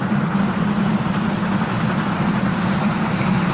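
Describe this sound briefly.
Steam locomotives hauling passenger trains past, with a dense steady rumble of exhaust and running gear that grows steadily louder as the trains draw near.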